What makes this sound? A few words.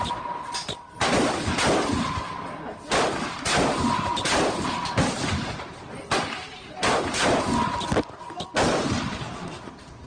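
rifle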